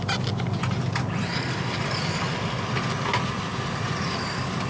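Microfiber towel rubbing metal polish over a chrome wheel center cap, with a few light clicks early and one sharp tick about three seconds in, over a steady low background hum.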